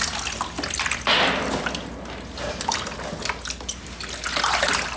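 Water poured from a container into the sloped sheet-metal droppings gutter under a rabbit cage, trickling and dripping faintly as it washes droppings and hay along the channel.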